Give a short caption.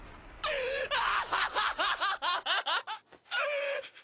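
Eren Yeager laughing, from the anime's voice acting.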